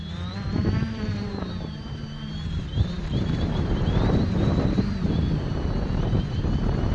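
X550AIOP quadcopter's electric motors and propellers buzzing, heard from a camera on the craft, with a high whine that wavers up and down as the throttle changes. Rough wind noise on the microphone grows louder from about two and a half seconds in.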